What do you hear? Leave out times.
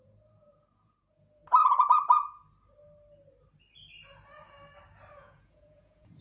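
Zebra doves (perkutut) cooing.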